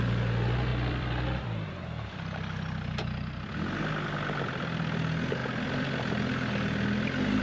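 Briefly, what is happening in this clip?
Land Rover Discovery 2 Td5's five-cylinder turbodiesel engine working at low revs as the vehicle crawls over a rocky track.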